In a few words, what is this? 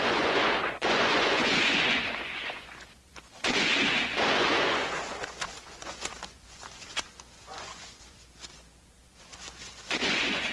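gunfire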